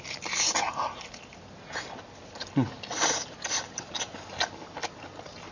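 A man biting into and chewing a piece of pan-fried steak, faint wet mouth clicks and smacks with a few louder chews around the middle.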